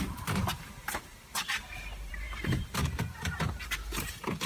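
Irregular clicks and knocks of handling and movement in a car's front cabin as a person gets out of the driver's seat. There are about a dozen sharp ones, unevenly spaced, with a low steady hum underneath.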